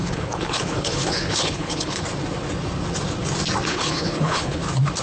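Nylon fabric and webbing straps of a plate carrier vest rustling and scraping as a pouch is fitted to them by hand, with scattered small clicks and a soft low thump about four and a half seconds in.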